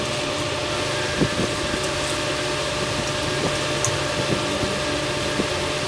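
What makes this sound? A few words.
room noise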